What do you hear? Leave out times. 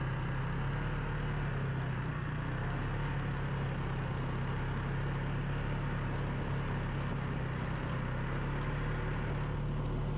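ATV engine running while being ridden on a dirt trail.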